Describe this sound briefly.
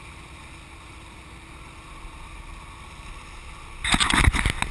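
Small inflatable boat moving over calm sea: a low steady hum with faint water wash.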